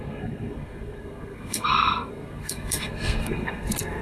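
Computer mouse clicking: about five sharp single clicks spread unevenly over a few seconds, with a short soft rustle about two seconds in.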